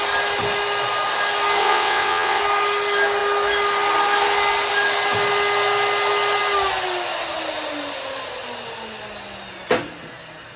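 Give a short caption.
DeWalt 2¼ hp router with a 2-inch slab-flattening bit running at speed on a linear-rail router sled, making a shallow surfacing pass over an epoxy and wood slab.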